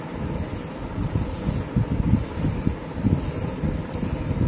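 Flat paintbrush stroked back and forth across a painting's surface while applying varnish, giving an irregular rubbing, brushing sound.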